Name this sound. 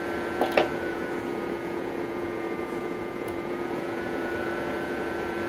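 test equipment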